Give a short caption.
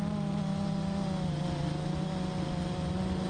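Multirotor drone's electric motors and propellers humming steadily, heard from the aircraft itself, the pitch wavering up and down a little as it climbs and turns.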